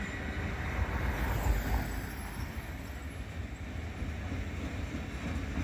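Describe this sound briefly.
DB Cargo Siemens Vectron electric locomotive hauling a freight train of covered wagons and tank cars, approaching and passing.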